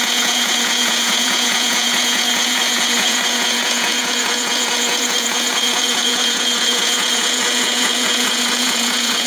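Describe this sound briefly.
Faltex 711 paper folder running and z-folding sheets: a steady mechanical whir with a constant hum and a fast, even clatter of paper feeding through.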